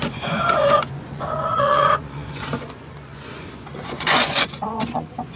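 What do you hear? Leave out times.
Hens calling.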